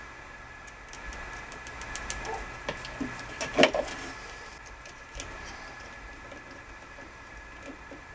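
Small metallic clicks and scrapes of hand tools on an old wall switch and its metal box. The clicks come in a quick string, and there is one louder knock about three and a half seconds in.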